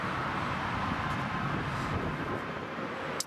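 Steady noise of road traffic going by outdoors, with a single short click near the end.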